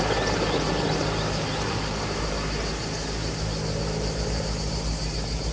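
Firefighting helicopter carrying a water bucket, heard at a distance: its rotor and engines make a steady low rumble and hum that grows gradually quieter as it flies away.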